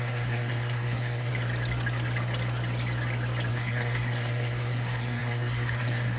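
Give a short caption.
Water trickling and pouring steadily in a saltwater aquarium sump, over a steady low hum.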